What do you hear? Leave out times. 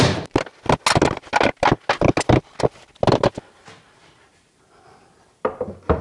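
A quick run of sharp wooden cracks and knocks as a taped-on wooden routing jig is popped off a segmented wooden ring.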